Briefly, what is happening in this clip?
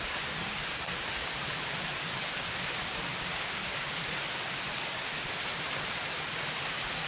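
Heavy downpour: a steady, dense hiss of rain.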